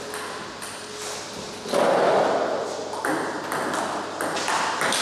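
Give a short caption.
Table tennis rally: the ball clicks sharply off rubber bats and the table at an uneven pace during backhand topspin strokes played against backspin balls.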